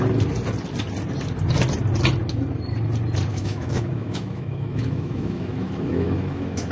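Scattered small clicks and taps of people eating seafood and rice at a table, over a low steady hum.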